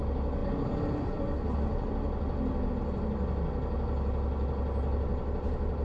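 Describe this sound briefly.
City bus engine and road noise heard from inside the cabin: a steady low rumble.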